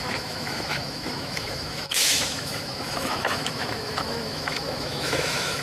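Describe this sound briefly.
Insects buzzing in one steady high-pitched drone, with scattered short crunches and clicks of fried eel wrapped in lettuce being handled and eaten.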